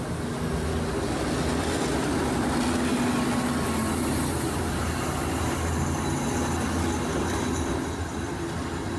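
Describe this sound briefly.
Alsthom diesel-electric locomotive no. 4119 approaching and passing close by.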